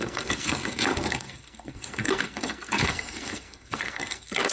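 Irregular rustles, clicks and knocks of a new plastic toy and its packaging being handled and unwrapped.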